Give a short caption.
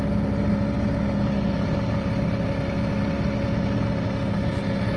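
A small boat's engine running at a steady speed, a constant drone that holds one pitch throughout.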